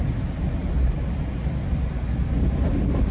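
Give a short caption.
GO Transit bilevel passenger train rolling along the track: a steady low rumble of wheels on rail with occasional clacks. A few brief faint tones come and go in the first two-thirds.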